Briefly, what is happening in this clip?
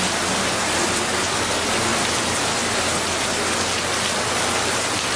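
Heavy rain pouring down steadily on the street and rooftops, a dense even hiss with no let-up.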